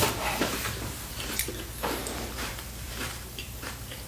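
Someone biting and chewing battered fried shrimp tempura, faintly, with a few short clicks scattered through.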